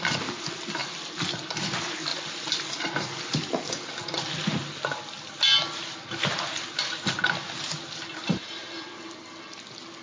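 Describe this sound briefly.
Gloved hands tossing japchae, glass noodles and vegetables, in a stainless steel bowl: irregular soft clicks and rustles.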